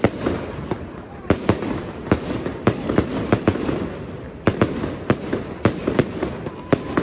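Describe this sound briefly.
Fireworks going off overhead.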